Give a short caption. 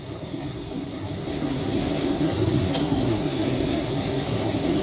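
Electric radiator cooling fan of a Chevrolet Orlando running with a steady hum, the fault the owner is chasing.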